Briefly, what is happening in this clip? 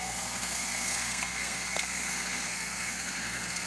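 Ford 8N tractor's four-cylinder flathead engine running steadily under load while pulling a disc harrow through dirt.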